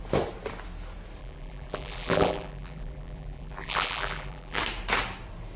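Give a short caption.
Scattered knocks and clicks from handling the plastic and metal parts of an AB Tomic ab exercise machine.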